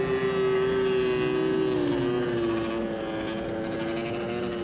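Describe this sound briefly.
Snowmobile engine running at high, steady revs.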